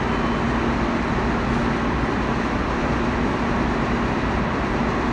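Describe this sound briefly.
Steady din of textile mill machinery running in a large factory hall.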